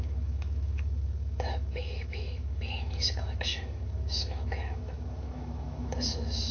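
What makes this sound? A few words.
whispering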